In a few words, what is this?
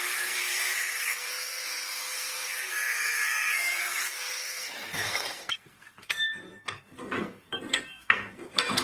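angle grinder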